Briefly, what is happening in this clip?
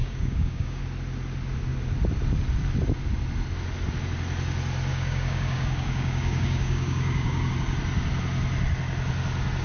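Street traffic.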